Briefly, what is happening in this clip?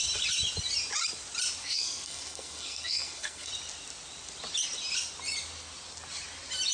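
Rainbow lorikeets chattering with many short, high chirping calls, coming in quick clusters with brief pauses.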